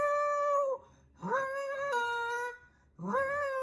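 A woman belting three long, high held notes without words, each about a second long, with short breaths between them.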